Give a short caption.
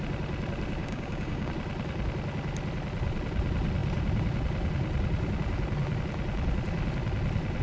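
A boat's motor running steadily, a low, even drone as the wooden boat moves along.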